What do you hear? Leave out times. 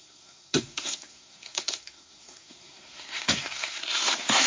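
Machete blows chopping into a felled sago palm trunk to split it.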